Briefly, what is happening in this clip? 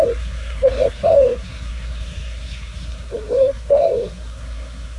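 Spotted dove cooing: low coos in quick pairs, repeated in runs with two short breaks.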